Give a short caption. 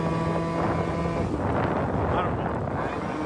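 Moped's small engine running steadily under way, its note shifting a little with the throttle, over wind rushing across a phone microphone. The sound cuts out briefly several times.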